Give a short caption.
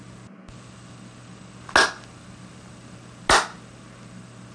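Single hand claps, one at a time.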